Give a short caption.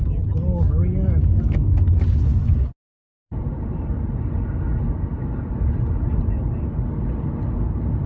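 Car engine and road noise heard from inside the cabin.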